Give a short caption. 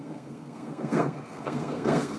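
Four short handling noises, rustles and knocks.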